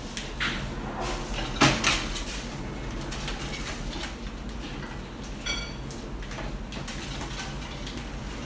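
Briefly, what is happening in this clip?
Rats scrabbling over a wire-mesh lid.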